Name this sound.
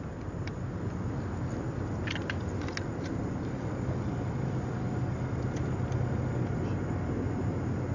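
engine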